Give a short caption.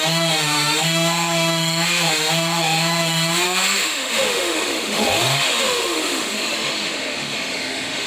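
Engine-driven saw on a sawmill cutting a large mahogany log.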